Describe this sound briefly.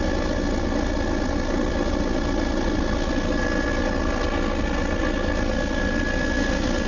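Steady drone of a low-flying survey aircraft's engine, heard from inside the cabin, with a thin steady whine above it.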